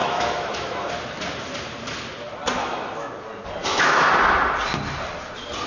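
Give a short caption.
Squash rally.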